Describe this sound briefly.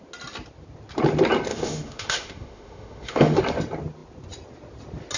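Sheet-steel panels clanking and ringing as they are handled and folded in a cast-iron bending press.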